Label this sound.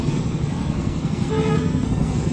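traffic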